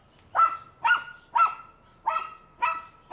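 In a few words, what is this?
dog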